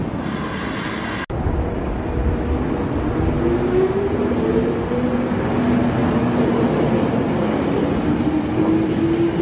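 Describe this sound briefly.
A Kyoto Municipal Subway Karasuma Line train pulls out of the station. Its traction motors give a whine that rises in pitch as it accelerates.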